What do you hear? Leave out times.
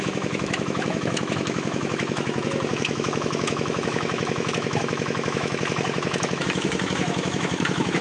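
An engine running steadily under the splashing of many fish thrashing in a net drawn tight in a pond, with scattered sharp splashes and knocks.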